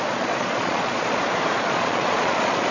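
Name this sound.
rapids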